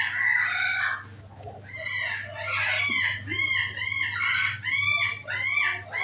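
A dog whining in play: a string of short, high whines that each rise and fall, coming about twice a second from about halfway through.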